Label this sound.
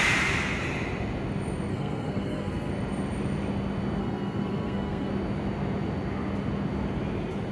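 tram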